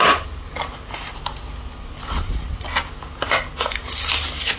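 Packaging being handled as a box is opened: one sharp click just after the start, then scattered light taps and short rustles of cardboard and plastic.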